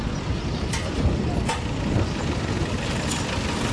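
A loud, steady low rumble, like traffic or machinery noise, with a few sharp clicks, two of them about a second apart near the start.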